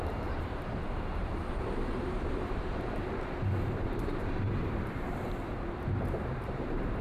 Standing beneath the freeway lanes, Sound from highway traffic, Traffic Sound, Sound from highway, Aircraft flying through, Birds singing, Binaural recordings, Zoom H4n+ Soundman OKM II
16 February, 16:27